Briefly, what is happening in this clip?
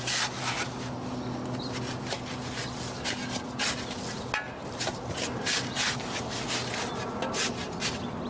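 Irregular knocks, clicks and scrapes of hand work with a shovel, wheelbarrow and wooden post while setting the post in concrete mix.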